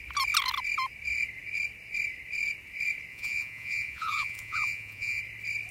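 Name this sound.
cricket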